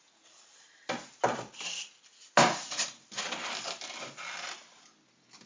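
A large cardboard box being handled and shifted: a few knocks and bumps, the loudest about two seconds in, then cardboard rubbing and scraping for a couple of seconds.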